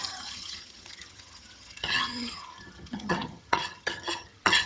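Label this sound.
sizzling oil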